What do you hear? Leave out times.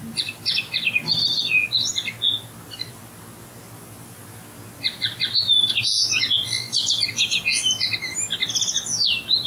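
Common linnet singing.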